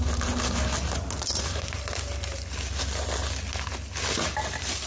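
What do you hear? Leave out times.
Bubble wrap and plastic packaging being pulled and torn off a parcel by hand: continuous crinkling and tearing with sharp crackles.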